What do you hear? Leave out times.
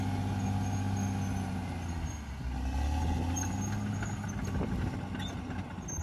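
Caterpillar D6R XL bulldozer's diesel engine running steadily.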